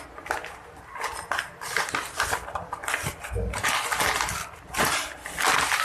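Plastic carry bag crinkling and rustling on and off as hands handle and untie it.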